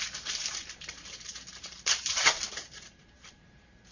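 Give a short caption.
Clear plastic wrapper of a trading-card pack crinkling as it is torn open.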